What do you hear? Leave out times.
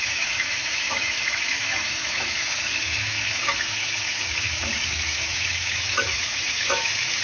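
Bluefin tuna steaks sizzling in hot oil in a frying pan: a steady hiss with a few sharp pops of spattering oil scattered through it.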